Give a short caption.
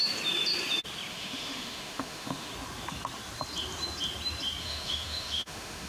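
Songbirds singing faintly in short phrases of quick, repeated high chirps.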